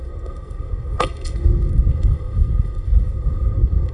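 A baseball bat hitting a pitched ball: one sharp crack about a second in, followed by a fainter click, over a steady low rumble.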